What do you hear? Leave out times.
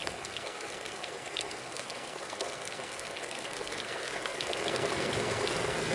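Pouring rain, a steady hiss.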